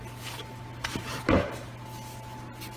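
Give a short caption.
Wet hands pinching off and shaping sticky bread dough in a plastic tub: irregular soft slaps, squelches and knocks.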